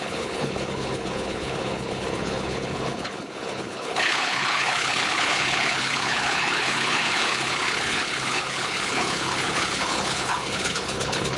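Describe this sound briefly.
Tractor-driven Jansen BX-62RS wood chipper running steadily.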